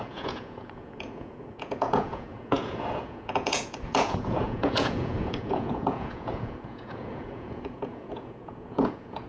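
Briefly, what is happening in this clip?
Plastic LEGO bricks clicking and snapping together as slope pieces are pressed onto a brick column by hand, with scattered sharp clicks of pieces being picked up and set down.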